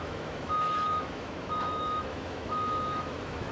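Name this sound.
excavator alarm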